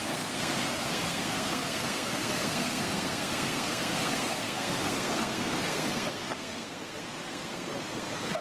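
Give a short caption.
Whitewater of a river rapid rushing steadily, a dense churning water noise.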